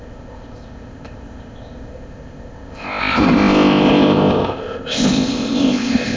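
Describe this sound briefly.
A sleeping man snoring.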